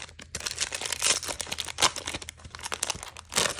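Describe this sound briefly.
Gold foil wrapper of a 2022 Topps Inception trading-card pack crinkling and tearing as it is peeled open by hand, an uneven run of sharp crackles.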